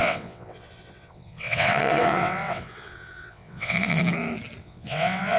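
Zwartbles lambs bleating, a string of quavering calls one after another, as lambs call for their ewes.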